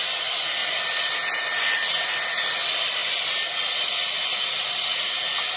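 Dyson Airwrap blowing through its round brush attachment: a steady rushing hiss of air, with a brief swell about two seconds in.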